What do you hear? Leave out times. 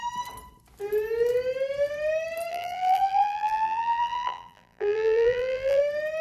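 Fire alarm evacuation speakers on a Notifier voice-evacuation system sounding the slow whoop tone.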